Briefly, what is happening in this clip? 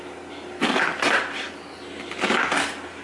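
A kitchen knife cutting up a fresh pineapple on a cutting board: irregular clusters of sharp knocks and crunchy slicing as the blade goes through the fruit and strikes the board, with short pauses between cuts.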